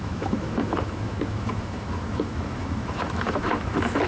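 Light plastic clicks and taps from the Volvo S80's air filter box lid as it is pressed and worked into place by hand. The knocks come irregularly, a few at a time, and crowd together near the end as the awkward-fitting lid is pushed to seat.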